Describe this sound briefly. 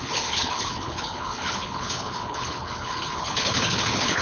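Handheld shower head spraying water onto a dog's wet coat on a tiled bathroom floor.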